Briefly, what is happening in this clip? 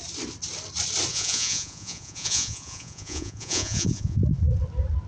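Plastic bags and dry herbs rustling as they are handled, with a few sharp clicks and low bumps as containers are moved.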